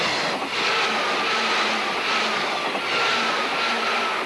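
Passenger train passing close by at speed: a steady rush of wheel and rail noise, joined about a second in by a thin high whine that slides slightly down in pitch.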